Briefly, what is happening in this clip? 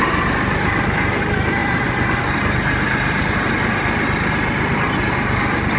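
Kubota B2441 compact tractor's diesel engine running steadily under way.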